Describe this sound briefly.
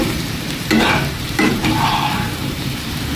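Flattened rice (chira) and vegetables sizzling in a frying pan as they are stirred and tossed with a spatula, the spatula scraping and knocking against the pan at irregular intervals.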